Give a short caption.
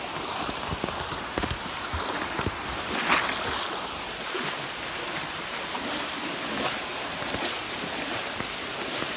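Heavy monsoon rain falling steadily on floodwater and foliage, a dense, even hiss.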